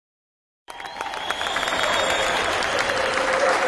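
A small audience applauding, starting abruptly about a second in after total silence and building in strength.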